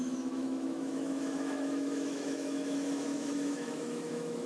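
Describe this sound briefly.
An engine runs steadily off camera.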